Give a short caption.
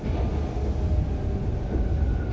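TTC T1 subway car running on the rails with a steady low rumble as it slows into a station.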